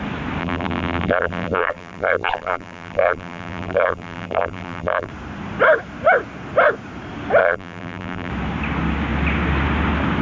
Sound effects > Animals
3 dogs playing together in the park barking loudly. Background traffic noises. A sound track from a short video shot by me with iphone 6.